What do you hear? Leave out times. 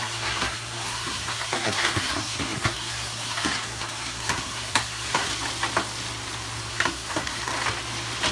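Heavy diesel earthmoving machine running steadily.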